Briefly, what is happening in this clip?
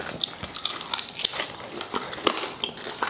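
Close-miked eating: biting into and chewing crispy dry-rub lemon pepper chicken wings, a dense run of small crunches and wet mouth clicks.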